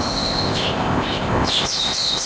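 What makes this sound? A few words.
birds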